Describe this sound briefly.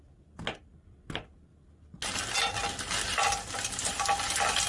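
Sliced green onion and minced garlic frying in oil in a nonstick frying pan.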